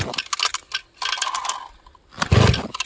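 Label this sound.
chainsaw starter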